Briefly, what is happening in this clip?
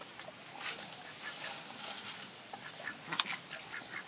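White domestic ducks quacking quietly now and then as they paddle.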